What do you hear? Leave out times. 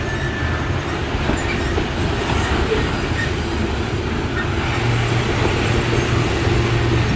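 Loaded coal gondolas of a freight train rolling past: a steady heavy rumble of steel wheels on rail, with faint wheel squeal coming and going.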